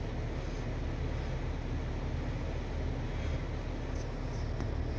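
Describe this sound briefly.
Car engine and road noise heard from inside the cabin as the car drives: a steady low rumble.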